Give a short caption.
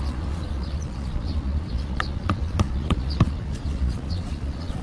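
Boundary-wire pegs being handled and fixed into a lawn.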